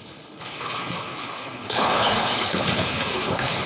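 Badminton rackets striking a shuttlecock during a fast doubles rally: a few sharp cracks less than a second apart from about two seconds in, echoing in a large hall over rising background noise.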